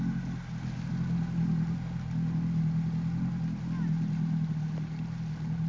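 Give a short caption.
Yamaha 115 outboard motor on a speedboat towing an inflatable ride.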